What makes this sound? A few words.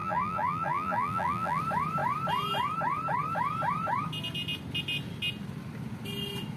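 warning siren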